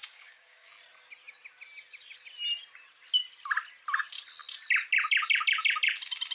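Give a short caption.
Small birds chirping, with quick runs of short high notes, each run ending in a harsh rasping burst.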